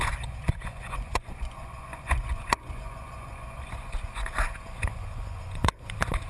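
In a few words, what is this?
diesel truck engine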